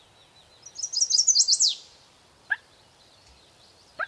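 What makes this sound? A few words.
turkey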